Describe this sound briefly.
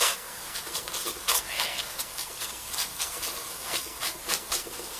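Soft rubbing and scratching as ink is worked onto the edges of a cut MDF ornament by hand, with small irregular ticks and a few slightly louder scratchy strokes.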